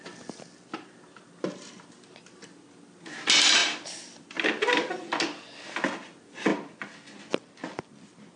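Wooden boards and furniture being shifted and knocked into place on a tile floor: scattered wooden knocks, with one loud, brief scrape about three seconds in, then more knocking and handling.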